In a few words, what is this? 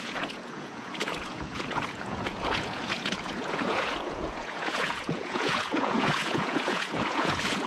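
kayak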